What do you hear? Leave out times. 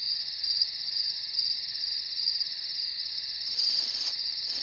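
Insects chirping in a steady, high-pitched, pulsing trill.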